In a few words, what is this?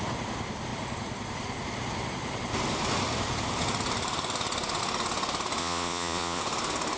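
go-kart engine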